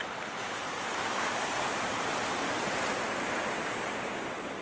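Transall C-160's two Rolls-Royce Tyne turboprop engines at full power as it climbs away, heard as a steady rushing noise. It swells to its loudest about three seconds in, then begins to fade.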